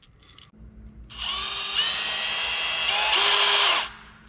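DeWalt cordless drill boring a small pilot hole into a 3D-printed plastic jerkbait body. The motor whines for nearly three seconds, rising in pitch twice as the trigger is squeezed harder, then stops suddenly.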